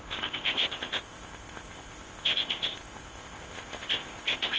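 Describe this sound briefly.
A squirrel chattering in five bursts of rapid, evenly pulsed calls.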